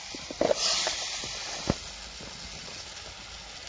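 Snail curry sizzling softly in a steel kadai, a steady hiss, with a few sharp knocks of a steel ladle against the pan in the first two seconds.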